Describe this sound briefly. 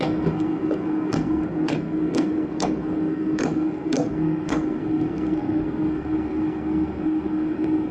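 Hands kneading, poking and stretching a soft, glossy glue slime, making irregular sharp clicks and pops in clusters. A steady hum runs underneath.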